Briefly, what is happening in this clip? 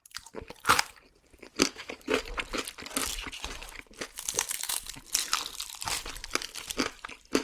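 Close-up eating sounds of crispy deep-fried whole chicken being bitten and chewed.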